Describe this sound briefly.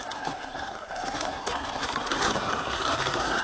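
Slash radio-controlled truck driving, heard from a camera mounted on it: its motor whine rises and falls with the throttle over constant drivetrain and tyre noise.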